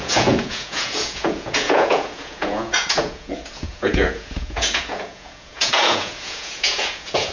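Wooden boards handled and knocked on a workbench: scattered short knocks and clicks, with the sharpest one about five and a half seconds in.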